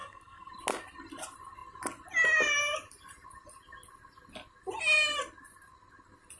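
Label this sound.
cat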